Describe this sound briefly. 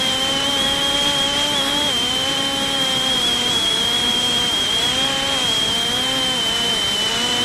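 Parrot Disco fixed-wing drone's electric motor and rear pusher propeller running steadily at part throttle, a low drone with a high whine above it. The pitch wavers slightly as the aircraft flies.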